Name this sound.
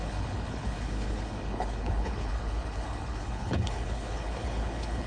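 car hatch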